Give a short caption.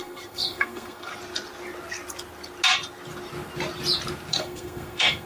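Metal ladle clicking and tapping against the side of an aluminium pot while stirring cauliflower in a yogurt gravy: light, irregular clicks.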